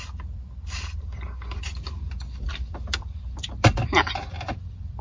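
Large plastic slushie cup with lid and straw being sipped from and handled: scattered small clicks and creaks of plastic, with one louder sound about three and a half seconds in, over a steady low rumble.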